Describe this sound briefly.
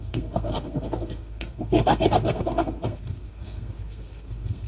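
A round coin-like token's edge scraping the latex coating off a paper lottery scratch-off ticket, in runs of quick back-and-forth strokes with short pauses between them.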